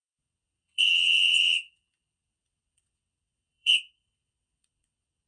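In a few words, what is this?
whistle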